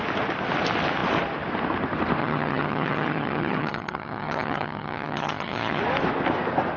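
Stadium crowd noise with many sharp cracks scattered through it, which the report supposes were gunshots fired outside the stadium.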